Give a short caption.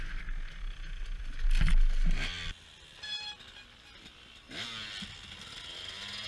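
KTM 125 SX single-cylinder two-stroke dirt bike engine revving.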